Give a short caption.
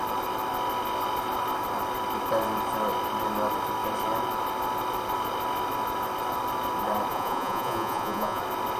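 Steady electrical hum and hiss, with a constant high tone, and faint indistinct voices now and then.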